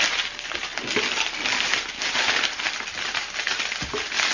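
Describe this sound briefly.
Crinkling and rustling of packaging and a paper gift bag as items are shifted around inside it.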